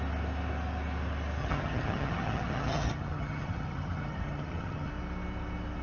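Diesel engines of an asphalt paver and the dump truck feeding it, running steadily. About three seconds in, the low hum drops and sounds more distant.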